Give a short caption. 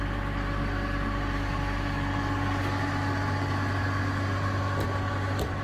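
Thermo King trailer refrigeration unit's diesel engine running steadily, a constant hum with its fans.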